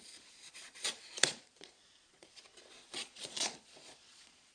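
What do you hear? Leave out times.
A cardboard shipping box being opened by hand: packing tape cut with a knife and torn away, flaps and cardboard scraping and rustling, in a string of irregular rasps and knocks.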